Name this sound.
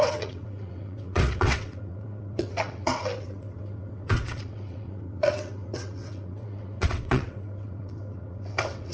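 tongs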